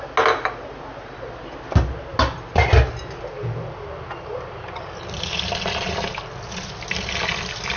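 A few sharp knocks as a steel platter of rice is handled in a steel sink. About five seconds in, a tap starts running water steadily onto the rice as it is rinsed by hand.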